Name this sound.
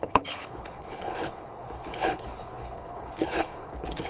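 cleaver chopping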